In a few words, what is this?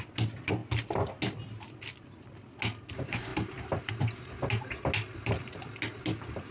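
pestle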